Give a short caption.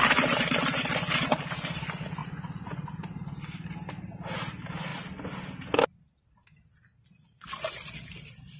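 Seeraga samba rice poured from a basin into a large aluminium pot of boiling water.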